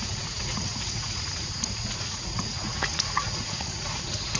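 Outdoor background: a steady high-pitched hum over a low rumble, with scattered faint clicks and short chirps.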